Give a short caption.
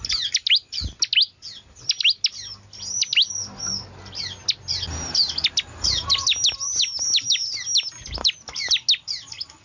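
Bar-winged prinia (ciblek) singing: long runs of quick, high, downward-sweeping chirps in rapid bursts, broken by short pauses, with a few faint knocks.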